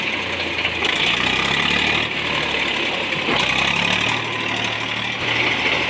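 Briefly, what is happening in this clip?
Tractor diesel engines running under load, the engine swelling and easing off in loudness, as one tractor tows another out of the mud.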